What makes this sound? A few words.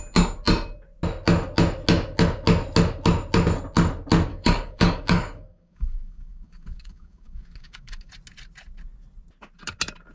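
ratchet wrench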